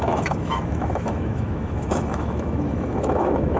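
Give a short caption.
Steady low mechanical hum with a few short knocks and clicks.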